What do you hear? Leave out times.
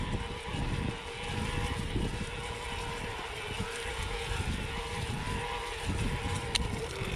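Mountain bike rolling downhill over a grassy dirt track: tyre rumble and gusty wind buffeting the microphone, with a faint steady hum underneath and a few light ticks from the bike.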